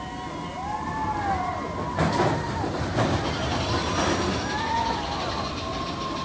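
Big Thunder Mountain Railroad mine-train roller coaster running along its track, its cars rattling and clattering loudest about two to three seconds in, with riders' voices calling out.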